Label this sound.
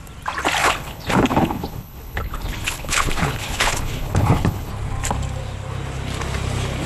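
water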